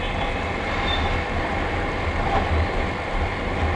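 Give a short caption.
Motorcycle engine running steadily while riding at road speed, its pitch drifting a little up and down as the throttle changes, over a low rumble of wind and road noise.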